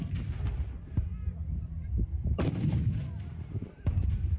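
Artillery pieces firing: two loud gun reports about a second and a half apart, each trailed by a low rumbling echo, with a lighter bang about a second in.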